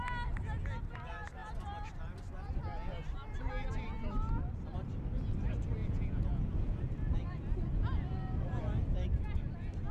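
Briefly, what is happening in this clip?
Indistinct voices of lacrosse players calling out on the field, short calls scattered throughout, over a steady low rumble.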